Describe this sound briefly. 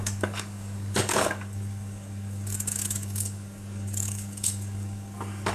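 Raw potato chunks being set into a metal roasting tray: light knocks and clicks at irregular intervals. A steady low hum runs underneath.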